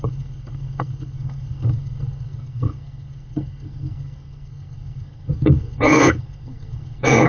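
Barn owl in a nest box: faint scattered clicks and scratches as she shifts on the nest debris, then, from about five and a half seconds in, a few short harsh hissing calls.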